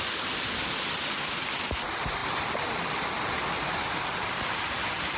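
Small waterfall splashing down over rocks: a steady rush of falling water.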